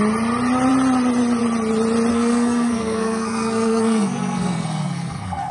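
Duramax V8 turbo-diesel pickup doing a burnout, its engine held at high revs at a steady pitch that rises slightly about half a second in. The revs then fall away over the last two seconds. Behind the engine, the rear tyres are spinning and squealing on the pavement.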